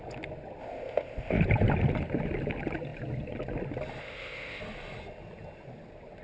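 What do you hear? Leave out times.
Scuba regulator breathing heard underwater.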